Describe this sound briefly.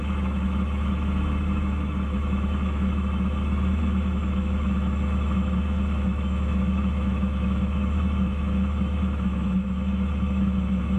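Motorcycle engine turning over at low speed.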